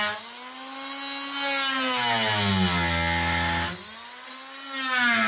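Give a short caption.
Oscillating multi-tool with a plunge blade cutting into a wooden door jamb.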